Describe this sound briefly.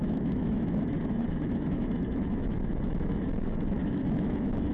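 Knobby mountain bike tyre rolling on asphalt at speed: a steady, loud hum and rumble that grows slowly louder over the stretch.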